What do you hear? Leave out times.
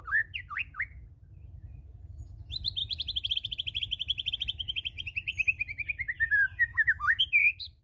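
White-rumped shama (murai batu) singing.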